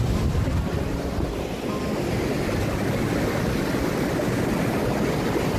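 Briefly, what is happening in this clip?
Fast-flowing mountain stream rushing over rocks: a loud, steady rush of water, with wind rumbling on the microphone.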